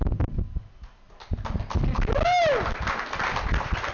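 A handheld microphone bumping and rubbing as it is passed hand to hand, then audience applause with one whoop rising and falling about two and a half seconds in.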